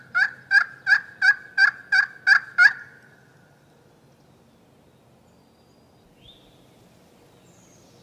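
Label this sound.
turkey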